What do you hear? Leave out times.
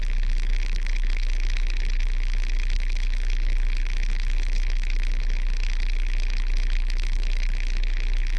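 Kenworth truck's diesel engine idling steadily: an unchanging low drone with a steady hiss above it.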